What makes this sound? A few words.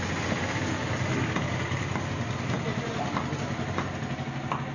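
meat cleaver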